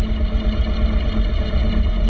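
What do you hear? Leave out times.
Harley-Davidson Street Glide's V-twin engine running steadily as the motorcycle rides slowly.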